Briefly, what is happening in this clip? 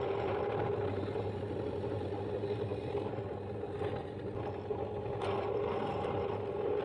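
Bench drill press motor running with a steady hum while its twist bit bores holes in a wooden block, with rougher scraping stretches as the bit cuts.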